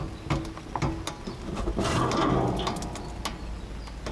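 The front of an RV settling as it is lowered on its leveling jacks: a series of sharp clicks and knocks from the chassis, with a short rushing noise about two seconds in.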